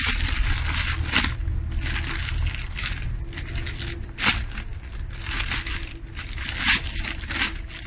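Plastic tarp crinkling and rustling in irregular bursts as it is handled and pulled over a log wall.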